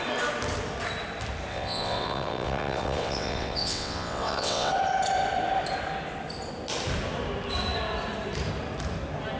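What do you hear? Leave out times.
Basketball game in a large gym: the ball bouncing on the hardwood court and players' voices calling out, echoing in the hall.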